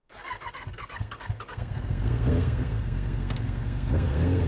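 Motorcycle engine running and being revved, its pitch rising and falling twice, about halfway through and again near the end. It is preceded by a quick run of short, high chirps in the first second and a half.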